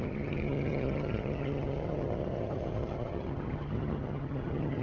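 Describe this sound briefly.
Ducati Scrambler's air-cooled L-twin engine under way, its pitch rising and falling with throttle and gear changes.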